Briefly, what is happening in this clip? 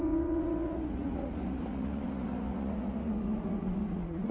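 Benelli 600i's inline-four engine through a loud aftermarket SC Project exhaust, under way. The revs climb steadily, dip sharply several times at shifts or throttle lifts, and climb again, with wind noise low underneath.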